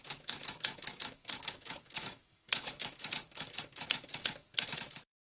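Typewriter keys clacking in a rapid, uneven run of strikes, with a brief pause about halfway through, stopping abruptly about five seconds in.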